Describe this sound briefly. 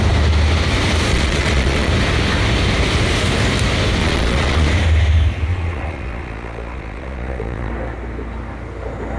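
A Tokaido Shinkansen bullet train passing at speed.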